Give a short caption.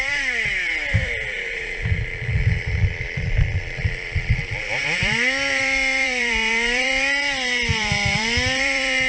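Stihl 021 two-stroke chainsaw revved up and down several times.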